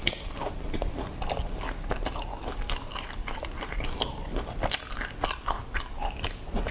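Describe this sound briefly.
Close-up chewing and crunching of sesame-crusted bread: crisp bites and many small irregular crackles of the crust being chewed.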